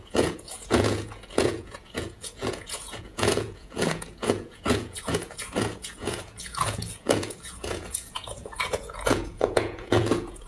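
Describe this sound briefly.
Hard clear ice being bitten and chewed.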